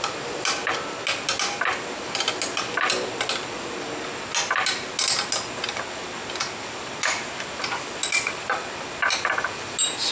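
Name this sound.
carburettor parts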